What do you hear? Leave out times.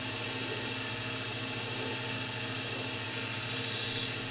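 Knifemaking belt grinder running steadily, its motor humming under the hiss of the abrasive belt. Several times a metal knife handle scale is pressed onto the belt, giving short, louder grinding passages.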